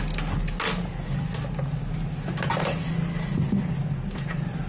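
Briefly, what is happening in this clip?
Screwdriver tip working at the plastic locking clips of a CRT TV's deflection yoke: a string of small, irregular clicks and scrapes over a steady low hum.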